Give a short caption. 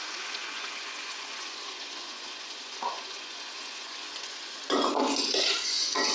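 Moong dal frying in hot oil and masala, sizzling steadily.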